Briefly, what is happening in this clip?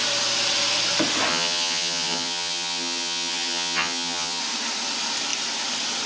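Steady rushing hiss of water, with a steady machine hum underneath and scattered sharp knocks and clunks from clearing a grease-clogged kitchen sink drain line.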